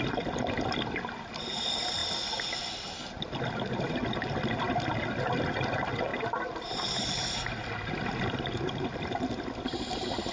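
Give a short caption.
A scuba diver breathing through a regulator underwater.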